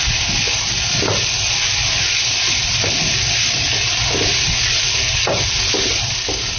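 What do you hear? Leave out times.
Carrots, chicken, onion and garlic frying in oil in a pan, sizzling steadily.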